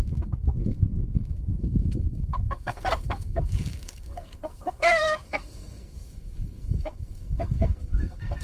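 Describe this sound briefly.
Domestic chickens clucking as they peck and scratch in straw.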